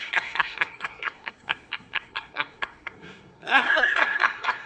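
A man laughing hard in a high pitch: a fast run of short ha-ha pulses, about six a second, breaking into a long, shrill cry about three and a half seconds in.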